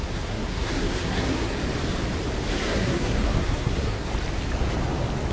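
Ocean surf breaking where lava flows into the sea: a steady, rumbling wash of noise that swells a little about two and a half seconds in.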